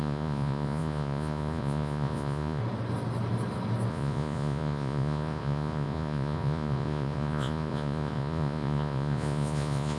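Steady low hum over an even background hiss, with a couple of faint clicks in the second half.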